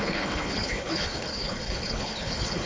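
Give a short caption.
Insects chirring steadily at a high pitch.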